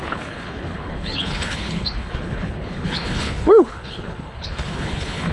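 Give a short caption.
Low rumble of wind and handling noise on the microphone while a hooked largemouth bass is played on a baitcasting rod and reel.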